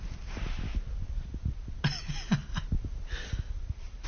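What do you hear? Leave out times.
Soft coated wheaten terrier nosing and sniffing right at the microphone: low thumps and fur rubbing against the camera.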